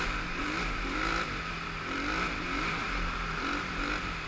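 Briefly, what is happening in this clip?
Honda TRX450R quad's single-cylinder four-stroke engine running as it is ridden along a dirt track, its pitch rising and falling over and over with the throttle.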